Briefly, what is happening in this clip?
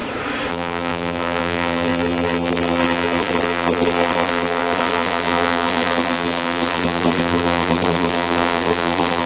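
Passenger express train hauled by a WCAM-2P electric locomotive, passing at speed.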